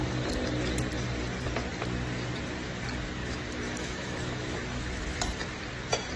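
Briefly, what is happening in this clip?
Eating by hand from a ceramic plate: fingers pressing and mixing rice and sweet and sour chicken, a few light clicks against the plate, and chewing.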